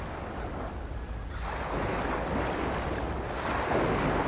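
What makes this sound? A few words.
ocean waves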